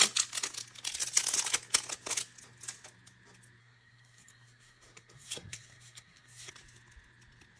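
Foil booster pack wrapper crinkling and tearing as it is pulled open and the cards slid out, a dense crackle over the first couple of seconds. After that, only a few scattered light clicks from the cards being handled.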